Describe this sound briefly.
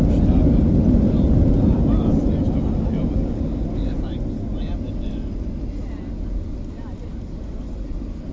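Cabin noise of a Boeing 737 airliner during its landing rollout.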